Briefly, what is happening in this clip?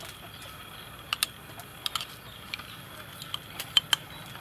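A handful of light clicks and taps from a plastic jar and fingers knocking against a ceramic bowl as shrimp paste is scraped out.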